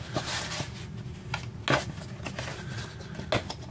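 Red hard-plastic tool case being slid out from a shelf and handled, with light scraping and rustling. Two sharp plastic clicks come about a second and a half apart, the first, just before two seconds in, the loudest.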